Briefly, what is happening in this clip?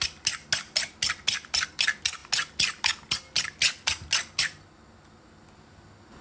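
A fork beating eggs in a ceramic bowl.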